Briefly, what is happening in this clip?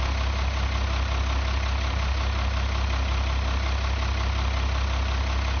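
International DT360 inline-six turbodiesel idling steadily, an even low rumble that holds the same speed throughout.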